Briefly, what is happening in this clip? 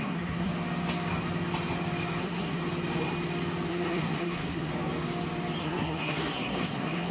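Automatic tissue and hand towel film packing machine line running: a steady mechanical drone of motors, rollers and conveyors.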